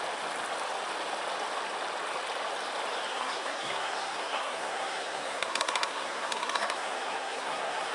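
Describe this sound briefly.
Steady rushing of flowing water, even throughout.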